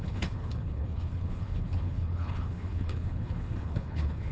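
A steady low rumble with a few scattered sharp clicks, and a short rising-then-falling chirp near the end, like a bird call.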